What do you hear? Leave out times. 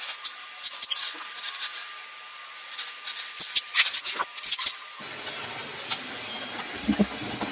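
Scattered small clicks, taps and rubbing of hands and metal parts as components are fitted onto a Bosch P7100 inline diesel injection pump on a steel workbench.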